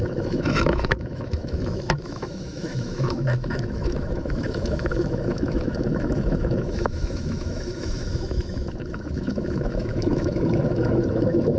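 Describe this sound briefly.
Underwater recording: a steady muffled rumble of water.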